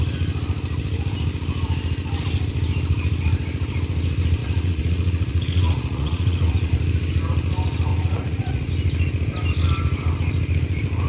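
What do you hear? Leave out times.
A steady low engine-like hum runs without a break.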